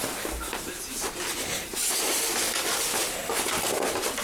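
A ferret playing with a cardboard paper roll on carpet: the paper rustling and the tube scraping, with a cluster of sharp knocks near the end.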